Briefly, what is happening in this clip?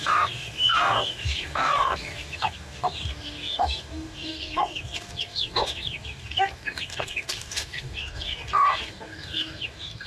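A hen clucking low over her half-grown chicks, which peep constantly in short, high chirps while they feed on scattered grain.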